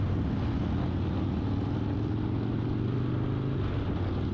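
Harley-Davidson Fat Boy's V-twin engine running steadily while the motorcycle rides at an even speed.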